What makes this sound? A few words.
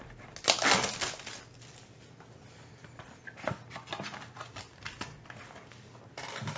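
foil wrapper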